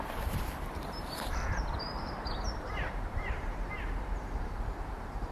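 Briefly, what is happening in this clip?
A bird calling overhead.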